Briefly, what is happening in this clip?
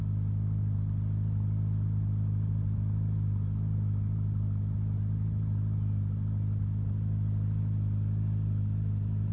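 Ferrari F8 Tributo's twin-turbocharged V8 idling steadily at an even pitch, with no revving.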